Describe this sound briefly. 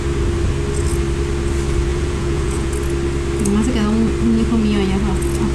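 Electric fan running with a steady, even hum, under soft murmured voice and small handling sounds at the table.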